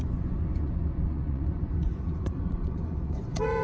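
Steady engine and road noise inside the cabin of a Kia Carens with its 1.5-litre naturally aspirated petrol engine, cruising at about 1,800 rpm. Near the end a car horn sounds loudly for under a second.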